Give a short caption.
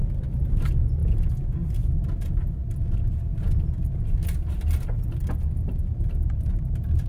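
A car driving slowly on a rutted dirt road, heard from inside the cabin: a steady low rumble of engine and tyres, with scattered clicks and rattles as it goes over bumps.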